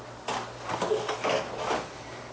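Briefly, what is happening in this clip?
Hard plastic toy figures handled and set down on a wooden cabinet shelf: several sharp knocks and clacks.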